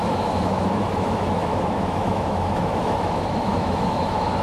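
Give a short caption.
Kyoto Municipal Subway Tozai Line train running, heard from inside the car.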